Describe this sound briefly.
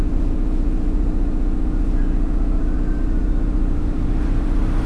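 Steady electric blower hum.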